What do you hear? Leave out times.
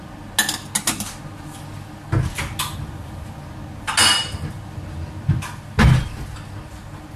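Clinks and knocks of kitchenware being handled: a small dish set down and a bottle picked up and uncapped. About six short, sharp knocks.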